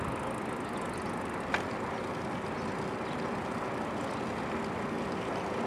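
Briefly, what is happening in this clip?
Steady road and engine noise of a car driving, heard from inside the car.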